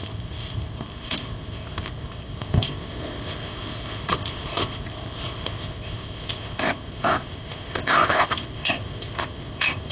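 Spoon stirring cake mix and cherries in a cast-iron Dutch oven: scattered clicks and knocks as it strikes the pot, with a longer scrape about seven and a half seconds in.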